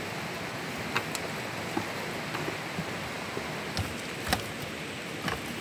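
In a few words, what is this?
leaf rustling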